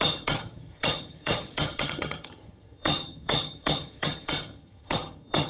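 Hand hammer striking a glowing stack-welded iron bar held on the anvil: a steady run of forging blows, about two to three a second with a short pause near the middle, each blow with a brief metallic ring.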